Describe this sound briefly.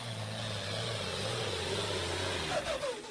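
Engine of a pulling vehicle working hard down the track, its pitch stepping lower.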